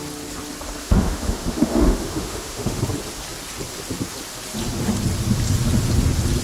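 Steady rain with rolling thunder: one rumble breaks in suddenly about a second in and dies away, and another builds from about four and a half seconds in.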